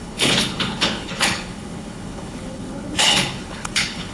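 Scattered clacks and knocks of small toy vehicles handled on a wooden play table, the loudest about three seconds in.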